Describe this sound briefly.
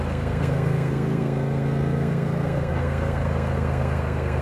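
Triumph Speed Twin 900's parallel-twin engine running at highway speed, its note stepping up and down in pitch several times.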